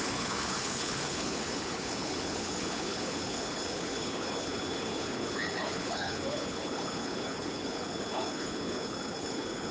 Sequence of a journey with 'Tramwaj 19' from Bytom to Katowice, past peri-urban brownfield sites and along humming traffic arteries of the Upper Silesian Industrial Region. The tram itself couldn't be more regional: a 'Konstal 105Na', manufactured from 1979 to 1992 in Chorzów's Konstal factories.
Recorded with binaural microphones.